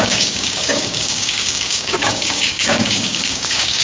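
Steady hiss of rain falling, with a few faint short low sounds over it.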